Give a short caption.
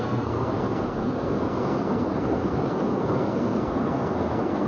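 Diesel-hauled passenger train passing at speed: the locomotive's engine drone.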